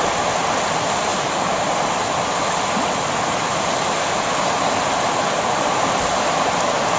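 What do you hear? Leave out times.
Steady rush of river water running over shallow rocks.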